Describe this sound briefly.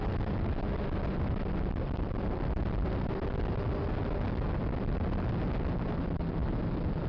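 Heavy wind rush over the microphone with the 1992 Yamaha FZR600's inline-four engine running underneath at road speed.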